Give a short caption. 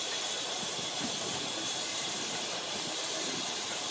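Goods train of four-wheeled wagons rolling slowly past behind a diesel locomotive that is drawing away: a steady rumble and hiss of wheels on rail.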